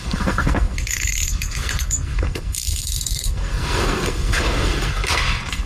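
A small fish pulled from an ice hole and unhooked by hand: scattered light taps and clicks on the ice and tackle, with a short burst of rustling about two and a half seconds in.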